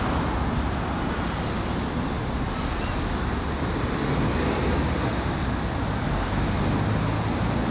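Steady road traffic: lorry and car engines running and tyre noise as vehicles pass on the roundabout, with a continuous low engine drone.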